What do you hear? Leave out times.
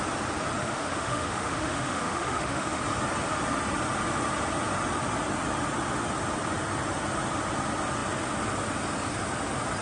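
Industrial glass washing machine running, a steady, unbroken whirring rush from its conveyor drive, brushes and high-power air-knife blowers.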